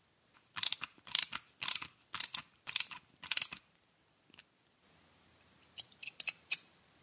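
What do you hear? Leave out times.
Small metal Meccano parts being handled on a workbench.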